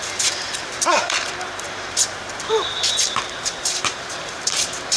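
A basketball bouncing on a hard court: irregular sharp knocks and slaps, with brief player shouts about a second in and again near three seconds.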